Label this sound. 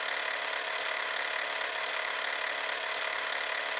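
hiss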